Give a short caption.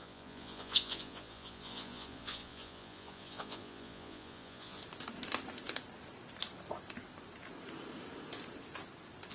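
Small plastic parts bags and packing being handled in a cardboard kit box.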